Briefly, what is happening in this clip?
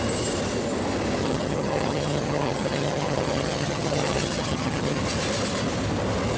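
Double-stack container train of well cars rolling past at close range: a loud, steady rumble and rattle of steel wheels on rail.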